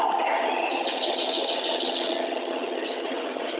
Zerkow - Czeszewo Landscape Park, Greater Poland, Poland - Zerkow - Czeszewo Landscape Park
Zerkow - Czeszewo Landscape Park, 2020.03.08, 7 a.m.; Zoom H6 and Rode NTG5
powiat wrzesiński, województwo wielkopolskie, Polska, 8 March, 07:00